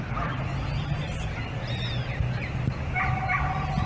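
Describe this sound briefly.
Outdoor birdsong: many birds chirping.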